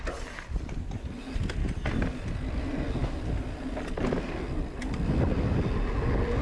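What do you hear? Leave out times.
Mountain bike ridden fast down a dirt jump line: wind buffeting the bike-mounted camera's microphone over the rumble of tyres on packed dirt, with scattered knocks and clatters from the bike over the jumps.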